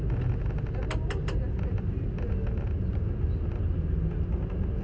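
Steady low rumble of a road vehicle driving, with two sharp clicks a little over half a second in.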